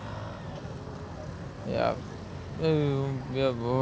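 Steady city-street traffic noise with a low hum. A man's voice breaks in briefly about two seconds in, and a few words of speech follow in the second half.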